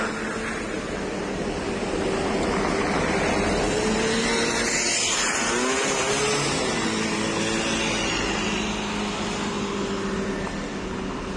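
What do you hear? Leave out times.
Street traffic: a car driving past on the road.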